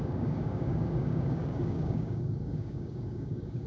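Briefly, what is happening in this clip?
Rotating foam brushes of a Mark VII ChoiceWash XT soft-touch car wash scrubbing over the car's body and windshield, with the wash machinery's rumble, heard from inside the car.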